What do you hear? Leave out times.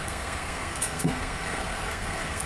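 Scattered light clicks and taps of hands-on electrical wiring work: a screwdriver, stiff wires and small plastic indicator lamps being handled and fitted, with a few sharper knocks among them.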